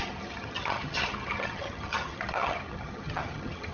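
Hands handling the Mi Band 3's cardboard box, clear plastic insert and paper manual: a few short clicks and light rustles, the sharpest about two and a half seconds in, with a dull knock a little after three seconds.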